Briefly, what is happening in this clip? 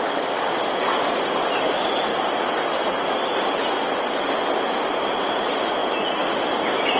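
Steady insect chorus, several high continuous trilling tones held without a break, over an even background hiss.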